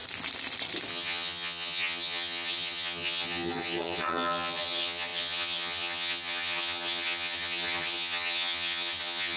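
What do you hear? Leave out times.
Beaten egg and onion poured into hot oil in a wok.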